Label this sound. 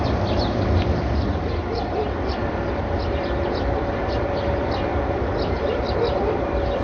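diesel locomotive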